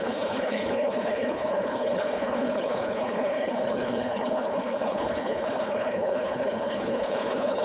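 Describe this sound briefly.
Homemade waste-oil burner, fed by compressed air, firing a melting furnace: an even, unbroken rushing noise.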